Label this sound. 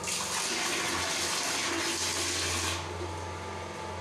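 water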